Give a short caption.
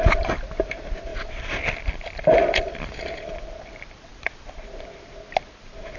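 Muffled underwater clicks and knocks as hands and a small pocket knife work at a rapa whelk shell, with water movement around the microphone.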